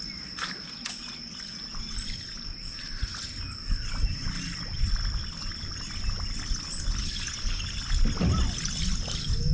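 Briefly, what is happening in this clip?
Outdoor ambience on a bass boat during a buzzbait retrieve.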